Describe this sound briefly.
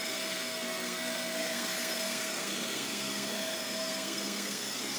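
Shark Navigator upright vacuum cleaner running steadily while being pushed over carpet: a continuous rush of air with a steady motor whine.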